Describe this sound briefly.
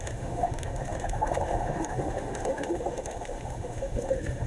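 Underwater sound of hookah divers breathing through their regulators, exhaled air bubbling and gurgling, with scattered sharp clicks.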